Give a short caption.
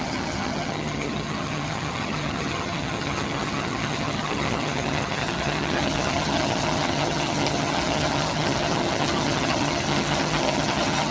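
Steady rush of water gushing from a pipe outlet and splashing into a concrete tank, growing slightly louder later on as the stream is caught in a plastic bowl.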